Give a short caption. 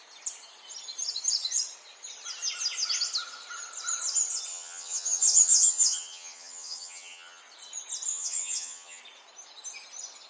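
Birds chirping and trilling in rapid high phrases.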